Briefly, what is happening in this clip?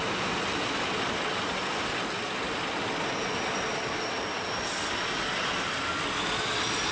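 Northern Class 150 Sprinter diesel multiple units moving through a station: steady diesel engine and wheel-on-rail noise.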